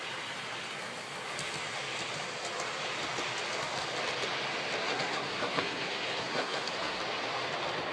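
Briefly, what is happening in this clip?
Model train running on OO gauge track, its wheels rolling and clicking over the rail joints.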